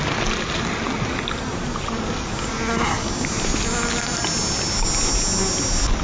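A high, thin insect buzz holds steady from about a second in and cuts off suddenly near the end, over a soft rustle of low blueberry bushes being picked by hand.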